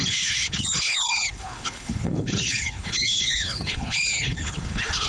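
A flock of gulls calling over one another at close range: many short cries that rise and fall in pitch, overlapping in quick succession, with a fast stuttering call near the end.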